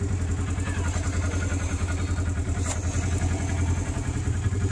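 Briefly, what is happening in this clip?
Polaris RZR side-by-side's engine running at a steady idle.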